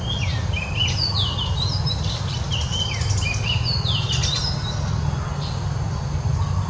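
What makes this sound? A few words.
bird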